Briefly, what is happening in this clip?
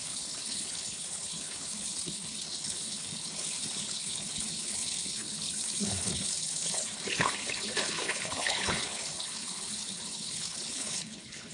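Kitchen faucet running into a stainless-steel sink while a glass beer bottle is rinsed and rubbed by hand under the stream.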